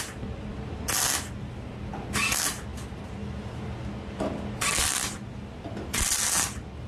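Five short tack welds from a wire-feed MIG welder on thin sheet steel, each a burst of arc crackle lasting under a second, about a second apart, tacking a backing strip into a window-sill patch.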